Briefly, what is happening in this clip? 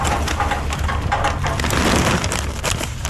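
Charcoal briquettes poured from a paper bag into the stove's perforated metal charcoal basket, clattering and rattling in an irregular stream, with the bag rustling.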